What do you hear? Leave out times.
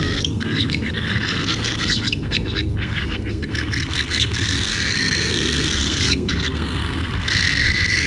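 Cockatiel calling while being hand-fed grape.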